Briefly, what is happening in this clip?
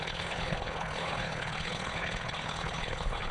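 Engine of a paramotor with a small ducted fan, running in flight, its pitch repeatedly rising and falling. It is higher-pitched than a conventional paramotor because the fan turns at higher revolutions.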